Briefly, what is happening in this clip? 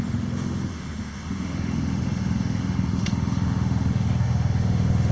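A motor engine running steadily at a low, even pitch.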